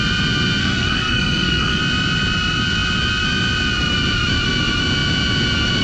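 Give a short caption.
DJI Avata FPV drone with Axisflying C175 motors in flight.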